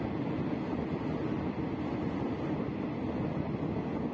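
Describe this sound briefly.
Express passenger train running at speed, heard from an open window of a coach: a steady rumble of wheels on rails mixed with rushing air.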